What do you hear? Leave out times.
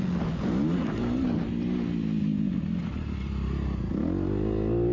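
Dirt bike engine heard from on the bike, revving up and dropping back again and again as the rider accelerates, shifts and rolls off around the track.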